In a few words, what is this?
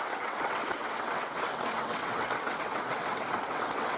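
applause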